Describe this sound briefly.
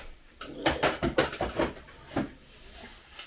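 Household handling noise: a small cardboard spice box set back on a kitchen shelf.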